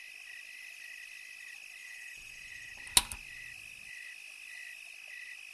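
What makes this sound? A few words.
cricket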